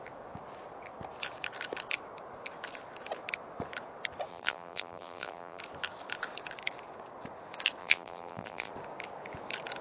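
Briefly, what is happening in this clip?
Wide 15 mm felt-tip paint marker (Molotow Speedflow) dragged and dabbed across a flat surface as a tag is written.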